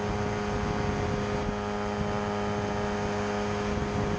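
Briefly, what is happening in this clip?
Pterodactyl Ascender II ultralight's engine and propeller running with a steady drone.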